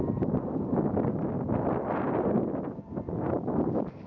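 Wind buffeting a handheld camera's microphone, an uneven rushing noise with a few small handling knocks and a brief lull about three seconds in.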